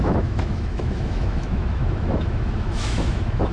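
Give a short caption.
Wind buffeting an action camera's microphone on a moving bicycle, a steady low rumble, with city traffic underneath and scattered small knocks and clicks.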